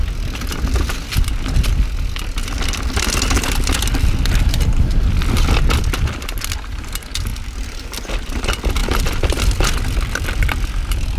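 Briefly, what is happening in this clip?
Giant Trance 27.5 full-suspension mountain bike riding down a dirt singletrack: a steady low rumble of wind and tyres rolling, broken by frequent clicks and rattles from the bike over bumps.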